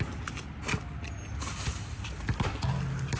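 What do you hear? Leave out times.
Basketball bouncing on an outdoor concrete court during warm-up shooting and dribbling: a series of sharp, irregularly spaced thuds.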